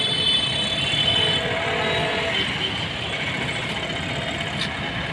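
City road traffic: scooters, auto-rickshaws and cars running steadily through a busy junction. A vehicle horn sounds for about the first second and a half.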